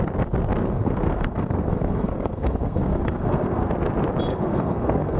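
Loud wind buffeting on the microphone of a phone carried on a moving vehicle at speed, a dense, unsteady rush of noise.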